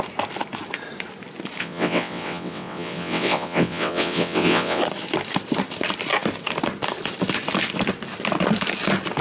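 Yellow padded mailer being crinkled and torn open by hand: a run of sharp paper crackles, sparse at first and much busier after about two and a half seconds in.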